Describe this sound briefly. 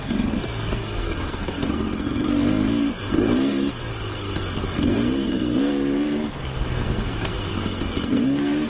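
Dirt bike engine revving up and down again and again as the throttle is worked and gears change through the rise and fall of the trail.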